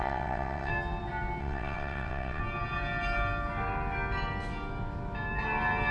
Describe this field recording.
Brugge Belfort Carillon - Bohemian Rhapsody - 2nd October 2019 11:37. Field recording of the Brugge Belfort Carillon performing a rendition of Bohemian Rhapsody. Gear: Sony PCM-M10 built-in mics